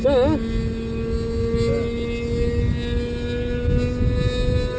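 Rossi 53 two-stroke glow engine with a tuned pipe on an RC model plane, idling with a steady hum that creeps slightly up in pitch as the model starts to taxi. A brief warbling tone sounds about a third of a second in.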